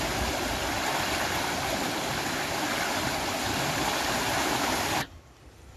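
Fast-flowing stream rushing over a fallen log and a snag of branches: a steady, even rush of water that cuts off abruptly about five seconds in.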